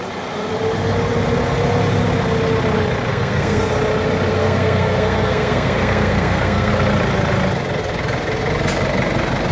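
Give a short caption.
Yale forklift engine running and revving up and down as it works at the lorry's trailer.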